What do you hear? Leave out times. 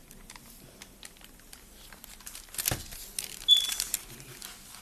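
A hardcover picture book being handled and its pages turned: light clicks and paper rustles.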